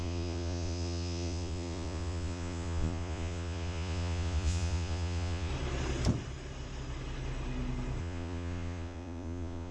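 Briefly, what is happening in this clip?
Semi truck's diesel engine idling steadily.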